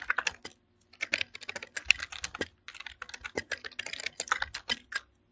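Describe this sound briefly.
Typing on a computer keyboard: runs of rapid keystrokes broken by short pauses, over a faint steady hum.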